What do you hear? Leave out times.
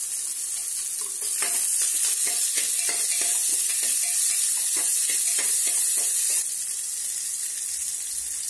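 Mustard seeds crackling in hot oil in an aluminium pressure cooker, with scattered sharp pops.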